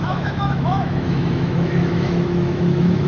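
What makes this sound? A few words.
vehicle engine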